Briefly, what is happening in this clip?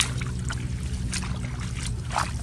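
Splashing and sloshing in shallow muddy water, with many short splashes and knocks as fish are grabbed by hand and dropped into a plastic bucket.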